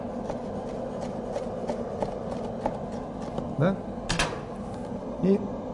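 Chef's knife slicing a cucumber into thin julienne strips on a wooden cutting board: quick, even taps of the blade on the board, about three to four a second, then one louder knock about four and a half seconds in.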